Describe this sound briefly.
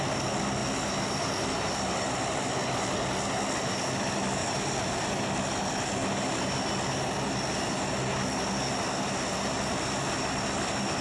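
The four turboprop engines of a Lockheed Hercules running together on the ground, propellers turning, giving a steady loud drone.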